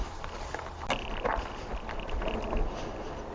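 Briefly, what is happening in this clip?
Yadea Trooper 01 fat-tire electric bike riding over rough ground: a low rumble with scattered knocks and rattles.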